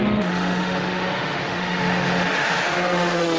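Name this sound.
race car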